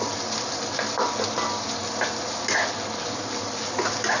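Chunks of roast pork and garlic sizzling in oil, with the fat rendering out, while a spatula stirs them around a nonstick pan, scraping and knocking against it in a few sharp clicks.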